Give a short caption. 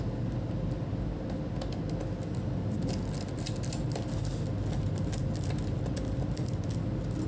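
Small hand tools working on an Asus Zenbook UX303's aluminium bottom case, with the screws being driven out and the panel pried off. Scattered light clicks and scrapes sound over a steady low background noise.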